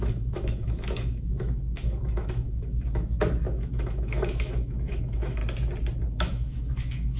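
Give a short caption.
Irregular light clicks, taps and rattles of a WhatsMiner M21S power supply's aluminium casing being handled and fitted into place, over a steady low hum.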